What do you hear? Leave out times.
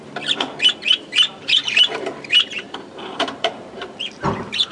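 A flock of budgerigars chirping and chattering.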